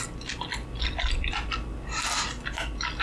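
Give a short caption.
Close-miked chewing of Flamin' Hot Cheeto-coated corn on the cob dipped in Alfredo sauce: many short, crisp crunches and clicks.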